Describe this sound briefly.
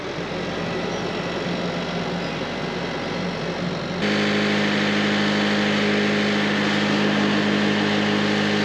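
Engine running steadily.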